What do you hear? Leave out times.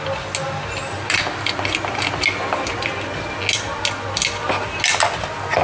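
Scattered light clicks and taps, about a dozen at irregular intervals, from a small switch-mode power supply circuit board and a screwdriver being handled on a workbench.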